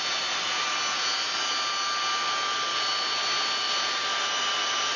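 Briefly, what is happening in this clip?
Steady machine noise: an even rush of air with several high, steady whining tones over it, holding the same level throughout.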